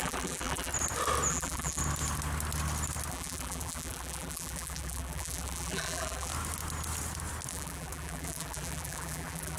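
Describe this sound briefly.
Wood campfire crackling.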